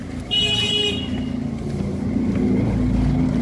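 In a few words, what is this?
vehicle horn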